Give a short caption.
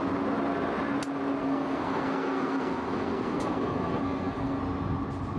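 Budd Rail Diesel Cars pulling out of a station and passing close by, their underfloor diesel engines running with a steady note over the rumble of wheels on rail.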